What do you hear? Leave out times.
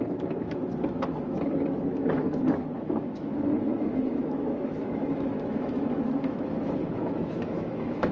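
Hexagonal wooden sutra repository (rokkaku kyōzō) being turned by hand at its push-handle.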